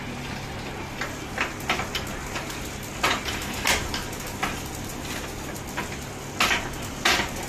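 Bicycle rear wheel spinning, with faint irregular clicks and ticks. About eight sharp ticks come at uneven intervals, the loudest a little after the middle and near the end.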